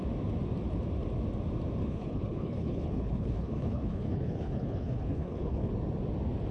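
Steady low roar of water pouring through the open spillway gates of a dam and churning in the white water below.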